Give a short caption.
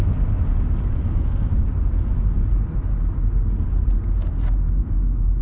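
Mercury Cougar's exhaust, a 2.5-inch Trubendz cat-back with a Dynomax Super Turbo muffler, running at a steady idle with a deep low rumble.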